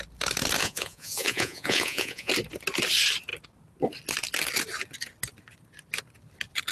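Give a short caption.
Brown kraft paper wrapping being torn open and crinkled by hand, in irregular rips and rustles with a couple of short pauses.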